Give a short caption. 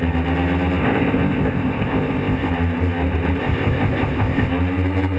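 A quadcopter's electric motors and propellers running steadily in flight, a loud multi-toned hum whose pitch rises and falls in slow waves as the throttle is adjusted.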